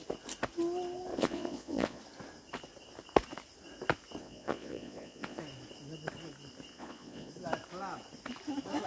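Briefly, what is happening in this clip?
Footsteps climbing stone steps on a forest trail: irregular soft scuffs and clicks of shoes on stone, with faint voices of other walkers in the background.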